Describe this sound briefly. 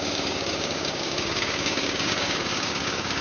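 1976 Rover Prince 19 rotary lawn mower's small petrol engine running steadily.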